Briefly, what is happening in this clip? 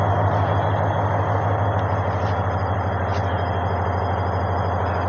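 A steady low engine drone with a fast, even pulse.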